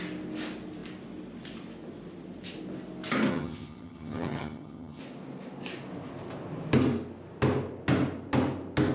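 Knocks and bangs on a wooden wardrobe cabinet as its doors are handled and the cabinet is struck. One louder knock comes about a third of the way in, then a run of about six sharp knocks roughly half a second apart near the end.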